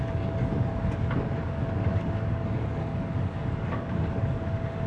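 Diesel railbus of the 'Ferkeltaxe' type running along a branch line, heard from the cab: a steady engine and running noise with a thin steady tone above it and a few faint clicks.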